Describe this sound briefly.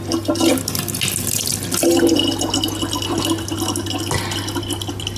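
Thin stream of water from a faucet trickling into a large plastic water bottle, faint and steady.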